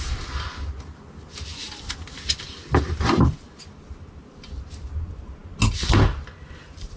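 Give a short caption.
Paper pattern pieces and fabric rustling as they are handled on a cutting table, with several sharp knocks as pattern weights and scissors are set down on the tabletop.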